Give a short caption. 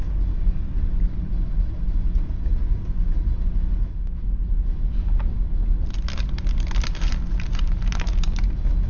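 Steady low drone of the ferry's engines through the ship.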